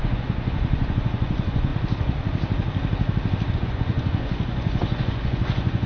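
Scania R520's 16-litre V8 diesel running steadily with a low, even pulsing, under a steady hiss.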